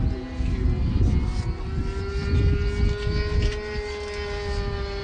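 The steady whine of a radio-controlled model aircraft engine, its pitch rising slightly and then slowly falling, over wind rumbling on the microphone and a few light clicks.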